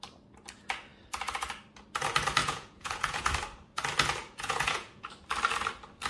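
Azio Retro Classic mechanical keyboard with Kailh Typelit click-collar clicky switches being typed on. From about a second in, it gives quick runs of sharp clicks in short bursts with brief pauses between.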